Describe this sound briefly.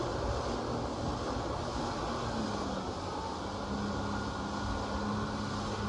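A motor running steadily under a loud rushing noise, with its low hum shifting in pitch a couple of times.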